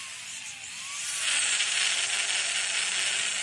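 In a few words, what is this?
angle grinder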